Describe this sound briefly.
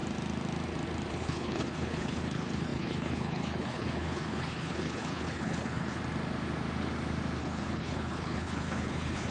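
A steady low mechanical drone with a constant hum.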